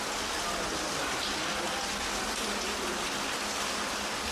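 Steady, even rain-like hiss with a faint low hum underneath, and a couple of faint ticks.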